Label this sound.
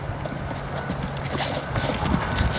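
horse hooves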